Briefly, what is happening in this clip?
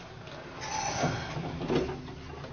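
Schindler destination-dispatch lift stopping at a floor: its car doors slide open and shut, with irregular clunks and knocks as a passenger steps out.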